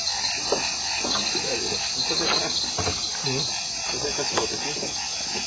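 Night chorus of crickets and other insects, a steady high-pitched buzz, with scattered faint low sounds and a couple of brief clicks.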